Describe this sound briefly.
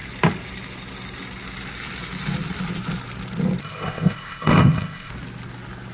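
Crepe batter hitting a hot oiled nonstick frying pan: a loud sizzle that starts suddenly and slowly dies down as the thin crepe sets. A few sharp knocks of pan or utensil, the loudest late on.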